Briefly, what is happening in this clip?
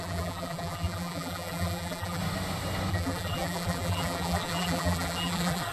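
Kubota rice combine harvester running steadily under load while cutting standing rice, a continuous engine and threshing hum.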